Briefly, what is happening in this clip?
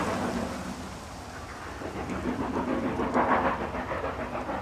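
A steam locomotive hauling a train of coaches, its exhaust chuffing in a steady, even rhythm.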